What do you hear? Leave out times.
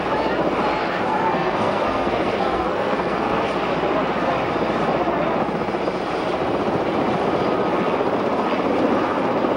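A single-rotor helicopter flying overhead, its engine and rotor making a steady, unbroken noise.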